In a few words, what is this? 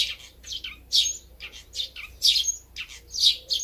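songbird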